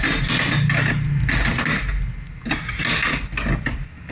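Plates and bowls knocking and clinking in a plastic dish rack as someone rummages through it for a utensil: a string of irregular clatters.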